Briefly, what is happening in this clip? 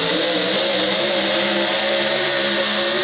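Supercharged four-wheel-drive pulling truck engine at full throttle, dragging the pulling sled.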